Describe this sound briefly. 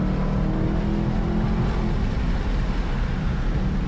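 Dodge Challenger Hellcat's V8 running steadily at highway cruise, heard from inside the cabin with tyre and road noise.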